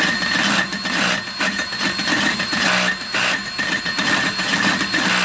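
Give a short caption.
Electric drill running a 2-1/8-inch hole saw that is cutting through the steel where the shock mounted: a steady motor whine with the teeth grinding on metal.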